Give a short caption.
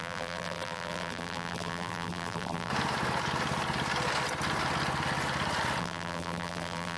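Small engine running steadily, its speed stepping up and down a few times as it works.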